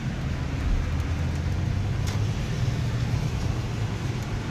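Car cabin noise while driving on a wet road: a steady low engine and road hum under a hiss of tyres and spray, with a single sharp click about two seconds in.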